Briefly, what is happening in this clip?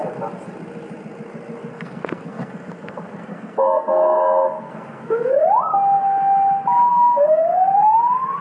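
Police vehicle siren: a short steady horn blast.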